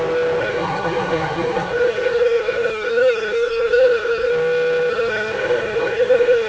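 Peugeot V10 engine of a three-seater Formula 1 car running loud at a steady, high-pitched fast idle, its pitch holding constant; about one and a half seconds in, more of its higher tones come through.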